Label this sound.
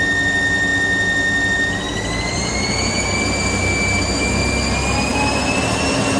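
lathe spindle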